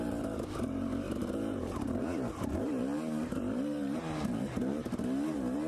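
Dirt bike engine revving up and down over and over as the rider works the throttle on a rocky single-track climb, the pitch rising and falling about once a second.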